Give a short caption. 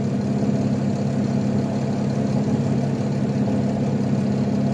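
2012 Nova Bus LFS articulated bus's diesel engine idling steadily, heard from inside the passenger cabin.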